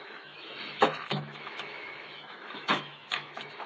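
Clicks and knocks of milking-machine parts being handled as hoses and the pulsator are taken off a stainless steel milk bucket lid: a couple of sharp knocks about a second in and a few more near the end.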